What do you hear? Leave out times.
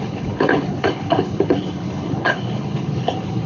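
Hand plane shaving a teak board in long spells of quick strokes, a dry rasping scrape with short pauses between spells.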